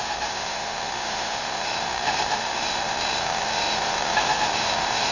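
Steady buzzing hum in the cockpit of a light aircraft in flight, slowly getting louder, with a faint click about four seconds in.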